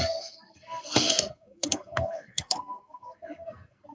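Computer mouse clicking: a few sharp clicks, some in quick pairs, around the middle, with short bursts of rustling noise at the start and, loudest, about a second in.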